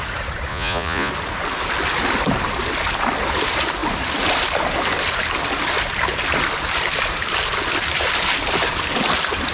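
Outdoor ambience of light wind with small water splashes and lapping at the shallows, broken by a single brief knock about two and a half seconds in.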